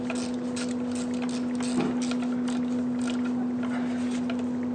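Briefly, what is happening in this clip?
Hand tools working on engine-bay fittings: scattered knocks and clacks.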